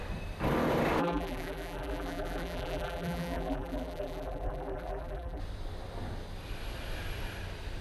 Beitou, Taipei - Being renovated house
Beitou District, Taipei City, Taiwan, 15 October 2012, 11:24